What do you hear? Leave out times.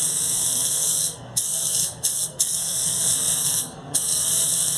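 Anest Iwata air spray gun hissing steadily as it sprays paint.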